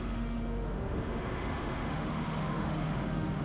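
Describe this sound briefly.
Farm diesel refuelling.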